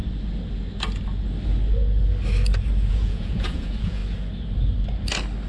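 Wind noise on the microphone, a steady low rumble, with four sharp clicks spread through; the loudest click comes about five seconds in.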